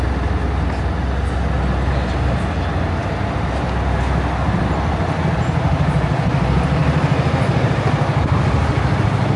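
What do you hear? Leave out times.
Road traffic passing close by on a busy avenue.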